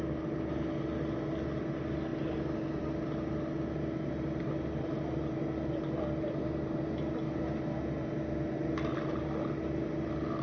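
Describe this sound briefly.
A running engine's steady drone.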